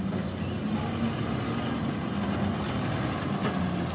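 Ashok Leyland tipper truck's diesel engine running steadily at low speed as the truck reverses and turns on dirt ground.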